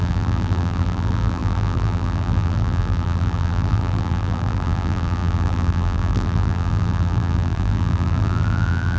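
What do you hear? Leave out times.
Steady low rumble of road traffic.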